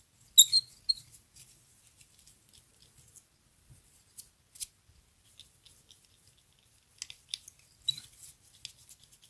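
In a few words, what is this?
scissors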